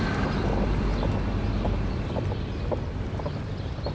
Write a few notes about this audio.
*Listen with headphones for best acoustic results. A short acoustic documentation of tones of spaces at Hauptbahnhof Weimar (Main Station of Weimar), First 35 seconds: ambience outside, 36 to 2:25: ambience inside hall, 2:26 to end: ambience of platform 3. Recording and monitoring gear: Zoom F4 Field Recorder, LOM MikroUsi Pro, Beyerdynamic DT 770 PRO/ DT 1990 PRO.